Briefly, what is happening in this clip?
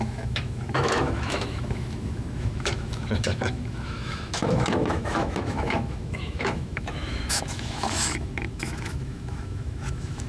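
Handling noises from a vending coin box and a zippered cash bag full of change: scattered clicks, knocks and rubbing.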